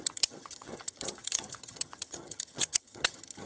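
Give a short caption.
Wood campfire crackling.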